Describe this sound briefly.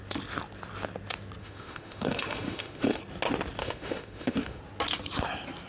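Close-up crunchy eating: irregular crisp bites and crunching chews of food taken from a spoon, with a few louder crunches.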